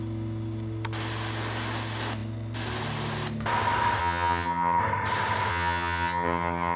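Black paint being sprayed onto small plastic-sheet model parts: a hissing spray in several spells with short pauses between them, over a steady low hum.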